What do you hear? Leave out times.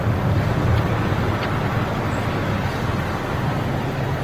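Pickup truck driving through shallow floodwater past and away, its engine running and its tyres swishing through the water, over a steady low rumbling background.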